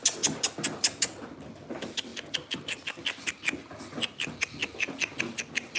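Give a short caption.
Bulldog puppies play-fighting over a rope toy.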